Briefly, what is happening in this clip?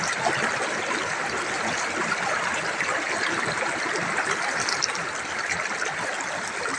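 Shallow rocky river flowing and splashing over stones, a steady rushing and rippling of water.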